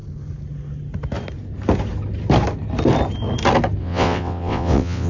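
Winter boots stepping down snow-dusted wooden deck stairs: a run of heavy footsteps, about two a second, starting about two seconds in and stopping near the end.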